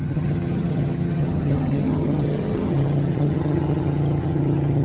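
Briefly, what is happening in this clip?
Sport motorcycle engine running.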